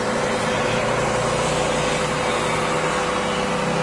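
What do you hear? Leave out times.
Steady low hum and rumble of background noise with a constant tone.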